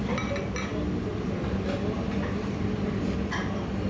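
Tableware clinking: a few short ringing clinks of dishes and cutlery in the first second and another about three and a half seconds in, over steady background din.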